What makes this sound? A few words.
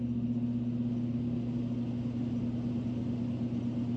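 electrical hum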